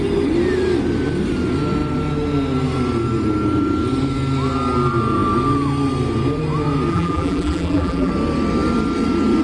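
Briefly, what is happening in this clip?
A live rock band's distorted electric guitars, loud and noisy, with squealing feedback tones that bend up, hold and drop off several times over a thick, churning low end.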